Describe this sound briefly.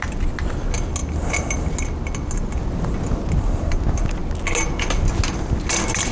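Hand work on steel deer-fence wire and its loader-mounted fencing rig: scattered metal clicks and jingles.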